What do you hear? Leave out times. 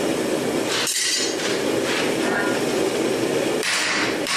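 Steady roar of a forge fire.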